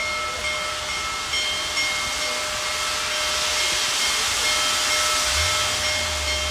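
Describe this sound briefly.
Big Boy 4014 steam locomotive standing and hissing steam, with a steady high whine under the hiss.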